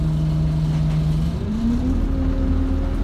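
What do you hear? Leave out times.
Single-decker bus engine and drivetrain running under way, heard from inside the passenger saloon.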